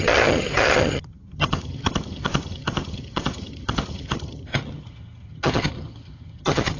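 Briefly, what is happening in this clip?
Assault rifles firing on a range.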